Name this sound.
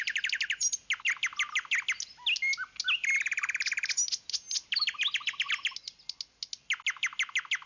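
birds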